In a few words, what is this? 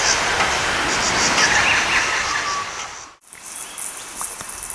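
stream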